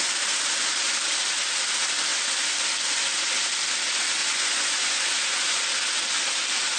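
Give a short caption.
Strips of bacon sizzling steadily in their rendering fat on a flat stovetop griddle, early in the cooking.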